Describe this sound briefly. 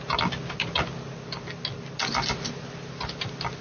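Typing on a computer keyboard.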